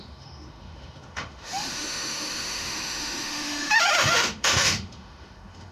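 Cordless drill-driver driving a screw into plywood: the motor spins up about one and a half seconds in and runs steadily, then gets louder with its pitch dropping under load, and a short second burst finishes the screw.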